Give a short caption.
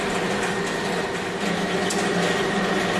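Machinery on a lettuce-processing line running steadily: an even mechanical hum with a thin, higher steady tone over a hiss, and a few faint clicks.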